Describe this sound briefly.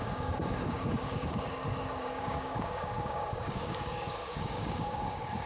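Plastic toy dump truck's wheels rolling and scraping over sand as it is pulled along by a string, an uneven low rumble.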